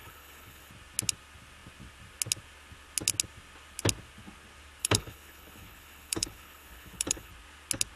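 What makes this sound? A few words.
computer mouse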